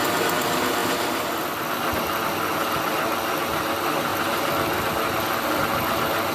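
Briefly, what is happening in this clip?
Metal lathe running, its motor and gearing making a steady mechanical drone as the tool turns down a metal shaft for a hydraulic jack.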